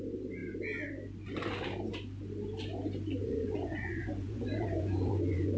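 Many domestic pigeons cooing at once, their calls overlapping continuously, over a steady low hum, with a few short high chirps.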